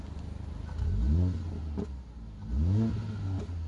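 Mercedes-AMG CLA 45's turbocharged 2.0-litre four-cylinder idling through its stock exhaust with both resonators in place, revved twice: a quick blip about a second in and another near three seconds, each rising and falling in pitch, with a short sharp crack after the first.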